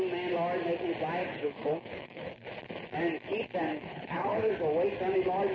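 Speech only: a man praying aloud on an old sermon recording, sounding thin, with no high end.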